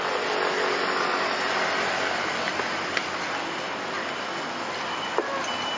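Road traffic passing on a city street: cars and motor scooters going by in a steady wash, one engine tone falling in pitch as it passes early on. A single sharp click about five seconds in.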